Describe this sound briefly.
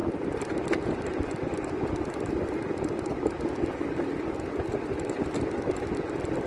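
Steady rumble of road and wind noise from a moving vehicle travelling along a road, with a couple of faint clicks.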